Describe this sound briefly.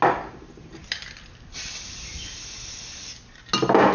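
Several sharp knocks of hard objects set down on a plywood workbench.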